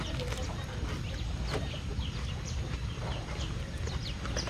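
Chickens clucking, short falling calls scattered through, over a steady low rumble.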